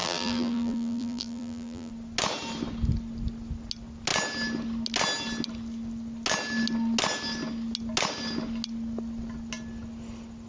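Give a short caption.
Glock 17 9mm pistol firing about a dozen shots.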